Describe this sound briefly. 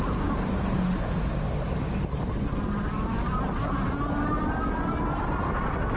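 Wind rushing over the microphone of a moving e-bike, with a motor whine that rises and falls.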